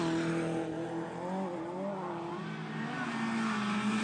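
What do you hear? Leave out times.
Bilcross race car engines revving hard, their pitch rising and falling with throttle and gear changes, over the noise of tyres on loose dirt.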